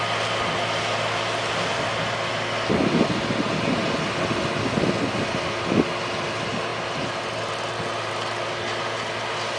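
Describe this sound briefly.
Small engine of a walk-behind rotary ditcher running steadily as its spinning cutter digs a trench.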